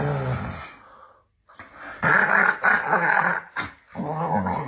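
Grey pit bull-type dog growling and grumbling in play, three long wavering vocal runs one after another.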